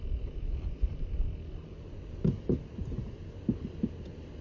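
A few knocks on a bass boat: two about halfway through, the first the loudest, and two more near the end, over a low rumble of wind and water against the hull.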